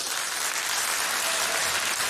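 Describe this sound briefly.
The band's last chord dying away in the hall.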